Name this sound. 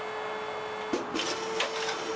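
compactor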